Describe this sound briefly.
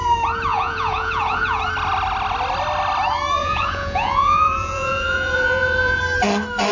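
Fire truck siren in a parade. The wail falls slowly in pitch and is pushed back up a few times, mixed with bursts of rapid rising whoops.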